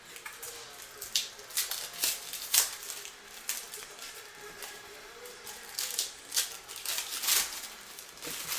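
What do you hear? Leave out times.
Foil trading-card packs being torn open and crinkled by hand, with the cards inside handled and slid out: a string of short, irregular rustles and crackles.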